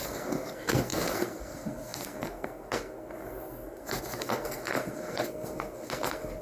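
Newspaper crinkling and rustling under a small dog's paws as it climbs and shifts its weight on a pile of papers: a series of short, irregular crackles, the sharpest about half a second in and again about two and a half seconds in.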